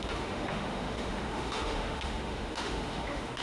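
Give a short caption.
Shuttlecock being struck back and forth by badminton rackets in a doubles rally.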